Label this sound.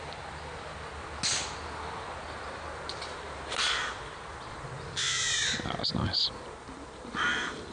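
golf shot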